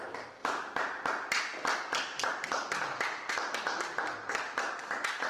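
Hand claps in a steady rhythm, about three claps a second, starting suddenly and keeping an even beat.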